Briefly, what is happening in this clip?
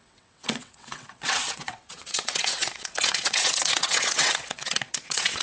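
Hand-handling noises while a smartphone is taken apart: scattered small clicks of plastic and metal parts.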